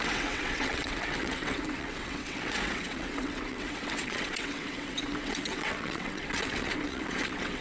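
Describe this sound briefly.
Mountain bike rolling down a dirt trail: steady tyre noise on dirt and gravel.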